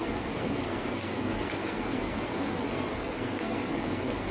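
Diced vegetables sizzling steadily in hot oil in a frying pan, with a few faint crackles.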